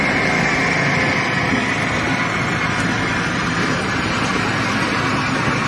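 Steady whine and rumble of jet aircraft noise on an airport apron, with a brief knock right at the start.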